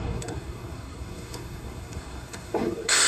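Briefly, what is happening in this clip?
A chop saw cutting through a piece of steel.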